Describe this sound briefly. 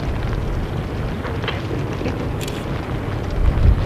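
Wind buffeting the microphone outdoors: a low rumble that swells and fades in gusts, with a few faint clicks.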